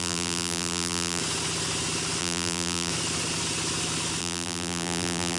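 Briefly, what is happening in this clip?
Band sawmill running.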